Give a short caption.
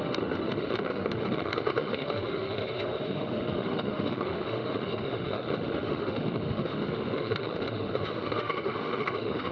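Mountain bike riding down a rough trail: a steady rush of tyre and wind noise, broken by frequent sharp clicks and rattles from bumps.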